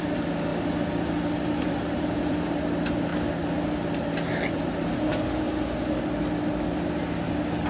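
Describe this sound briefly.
JCB 3DX backhoe loader's diesel engine running at a steady working speed while the backhoe digs, with a few short knocks.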